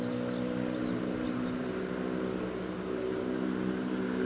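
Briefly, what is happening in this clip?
A vehicle engine running steadily, a low, even hum that holds throughout.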